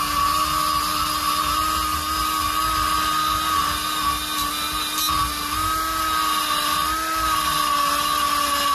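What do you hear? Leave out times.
A high-speed porting grinder whines steadily as its burr cuts into the exhaust port of a Mazda rotary-engine rotor housing. The pitch dips and wavers slightly as the burr bites into the metal. This is the rough cut, taking the port's bottom edge down to the template line.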